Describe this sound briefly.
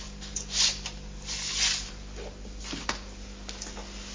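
LP record sleeves being pulled out and handled, a series of short papery scrapes and rustles.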